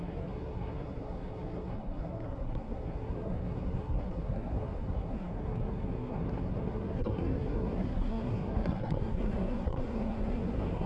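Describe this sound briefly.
Steady low rumble of motorcycle traffic heard from a riding motorcycle.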